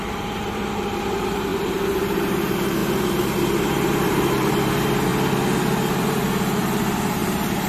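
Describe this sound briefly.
Diesel engines of heavy road-construction machines, JCB backhoe loaders and a Mahindra motor grader, running steadily.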